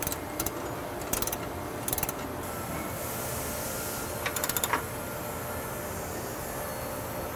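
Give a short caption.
Hand ratchet wrench clicking in about six short runs of rapid clicks while tightening the suspension toe-link bolts, with a few metal wrench clinks.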